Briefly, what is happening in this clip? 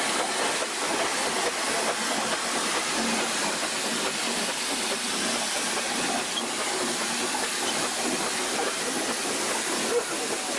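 Steady hiss of escaping steam from steam traction engines on the move, with faint voices underneath.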